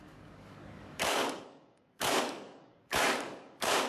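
Four pistol shots, about a second apart, the last two closer together, each followed by a short echoing tail.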